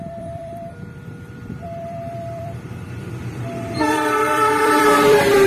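Passenger train approaching on a diesel-electric locomotive. About three and a half seconds in, the locomotive's horn sounds a loud, sustained multi-note blast over the rising rumble of the train. Before that, a quieter two-note tone alternates about once a second.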